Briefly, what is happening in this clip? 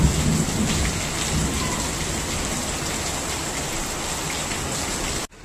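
Heavy rain pouring down and splashing onto wet soil in a plastic plant pot: a loud, dense, steady hiss.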